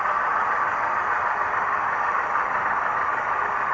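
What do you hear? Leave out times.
HO-scale model train, two diesel locomotives hauling wagons, running over the layout track.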